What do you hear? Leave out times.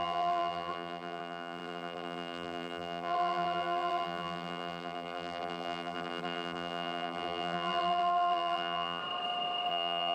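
Gauge 1 model of a Bombardier TRAXX E186 electric locomotive running with a freight train: a steady electric whine made of several held tones.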